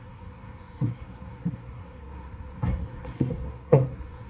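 Large off-road wheel and tire being lifted onto the truck's rear hub, knocking against the hub and wheel studs in a handful of dull thumps, the loudest near the end as it seats.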